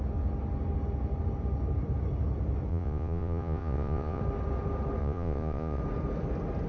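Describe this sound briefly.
CSX diesel-electric locomotive's engine running, heard close up from its walkway: a loud, steady low rumble with faint whines that come and go.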